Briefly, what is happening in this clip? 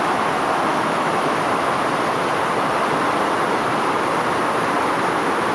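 Floodwater rushing fast down a paved street in a steady, loud torrent.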